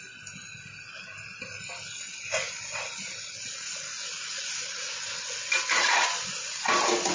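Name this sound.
stirring pot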